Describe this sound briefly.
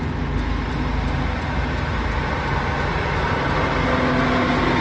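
Truck engine idling from inside the cab, a steady low hum.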